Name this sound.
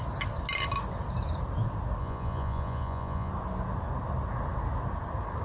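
bird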